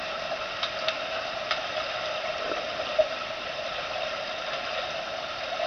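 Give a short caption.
Steady underwater hum in a swimming pool, heard with the microphone submerged, with a few faint clicks.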